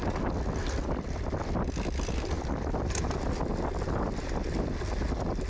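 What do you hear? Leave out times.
Heavy wind buffeting on the microphone, a dense low rumble.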